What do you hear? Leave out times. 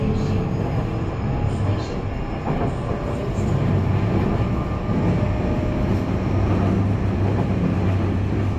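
Kobe Municipal Subway 6000-series train heard from inside the car.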